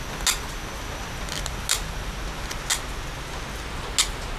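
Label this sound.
hand tool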